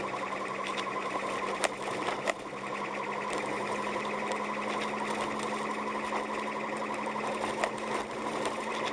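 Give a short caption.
A car heard from inside its cabin while driving on a snow-covered road: a steady, rapid mechanical buzz over a constant engine hum, with a few brief knocks.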